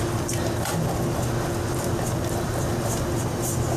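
Block of cheese being grated on a metal box grater into a stainless steel bowl: a soft, quiet rasping, with a few light ticks of metal, over a steady low hum.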